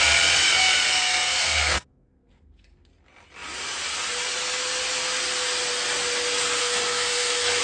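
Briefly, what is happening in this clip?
Corded electric drill boring holes into a ceiling for wall plugs, its motor running with a steady whine.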